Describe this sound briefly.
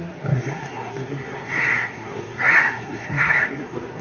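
A crow cawing over and over in short runs of two to five caws, with pauses between runs. Soft clicks and smacks of eating by hand run underneath.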